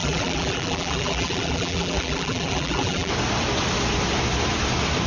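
Steady, featureless room noise, a low even hiss and hum, with a short sharp click shortly before the end.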